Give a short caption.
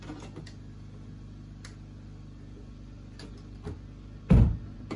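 Scattered light clicks and knocks of tools being handled and set down on an OSB countertop.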